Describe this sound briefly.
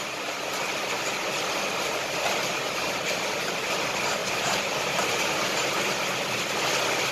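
Steady background noise, an even hiss-like hum with no change in level.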